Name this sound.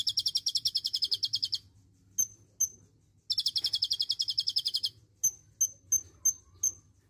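songbird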